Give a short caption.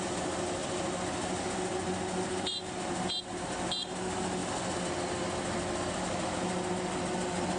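Kubota DC-93 combine harvester's diesel engine and threshing machinery running steadily as it harvests rice in soft, muddy ground.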